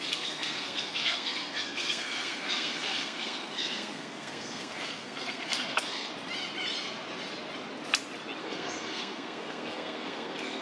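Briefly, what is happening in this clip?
Rustling of dry leaf litter as a macaque mother shifts about with her baby clinging to her, over a busy outdoor background of many small chirps.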